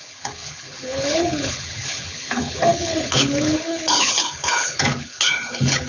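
A spatula stirring and scraping chopped onions and tomatoes frying in a metal pan, with a light sizzle and sharp clinks of the spatula against the pan that come more often in the second half.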